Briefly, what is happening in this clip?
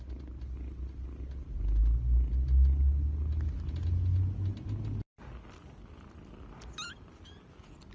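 Kitten purring close to the microphone.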